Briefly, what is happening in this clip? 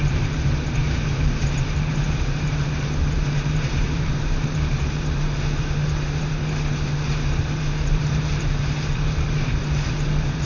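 Pontoon boat's motor running at a steady cruising speed, a constant low hum, with a rush of wind and water beneath it.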